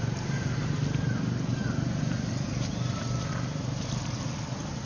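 Steady low rumble under a noisy background, with a few faint, short, falling chirps over it.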